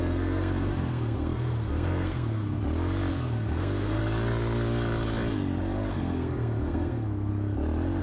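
Dirt bike engine under way on a trail, the rider working the throttle so its pitch falls and climbs again about once a second.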